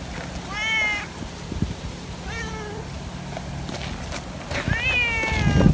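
Cats meowing: three short meows about two seconds apart, each rising a little then falling, with a low rumble near the end.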